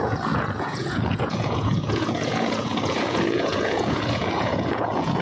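Military helicopter running on the ground with its rotor turning: a loud, steady roar of rotor and turbine noise, with the rotor downwash buffeting the microphone.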